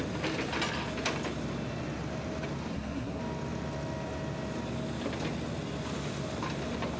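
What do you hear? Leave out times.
SANY mini excavator's diesel engine running steadily while it digs.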